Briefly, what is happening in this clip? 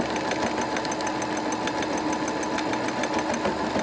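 Brother CS7205 computerized sewing machine stitching through fabric.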